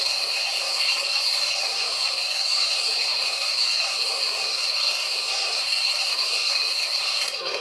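Loud steady hiss with a few constant high whining tones through it, cutting off suddenly near the end.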